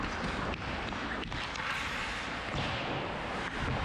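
Ice hockey skates scraping and carving on rink ice during play, heard up close from a camera worn by a skating player, with a few sharp clicks about one and a half seconds in.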